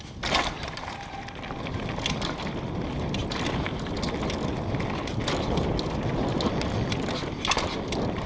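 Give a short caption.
Mountain bike riding fast down a dirt trail: tyres rumbling over dirt, rocks and roots and the bike rattling, mixed with heavy wind noise on the microphone.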